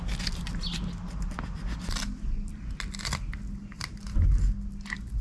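Knife cutting along the backbone and rib bones of a flathead catfish to lift the fillet, a run of small irregular clicks as the blade works through flesh and over bone. A dull thump about four seconds in.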